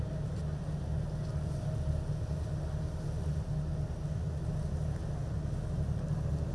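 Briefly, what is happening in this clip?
Passenger ferry's engines running with a steady low drone as the boat moves off across the water.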